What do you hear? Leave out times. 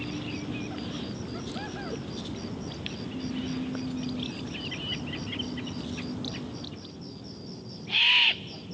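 Great horned owlets' begging screech.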